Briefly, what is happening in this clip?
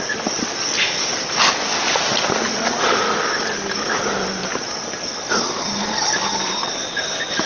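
A steady, high-pitched chorus of insects.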